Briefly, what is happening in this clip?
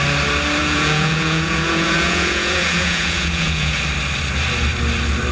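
Four-cylinder Honda F4-class race car's engine at racing speed on an oval.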